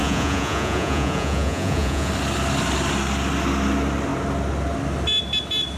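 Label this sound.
truck convoy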